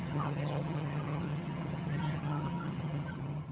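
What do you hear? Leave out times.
Inflatable bounce house's electric blower running with a steady low hum, with children's high voices over it as they bounce.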